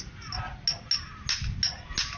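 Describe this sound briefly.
Small hammer tapping a new bearing back into a car's belt tensioner pulley to seat it.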